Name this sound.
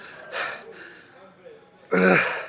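breathing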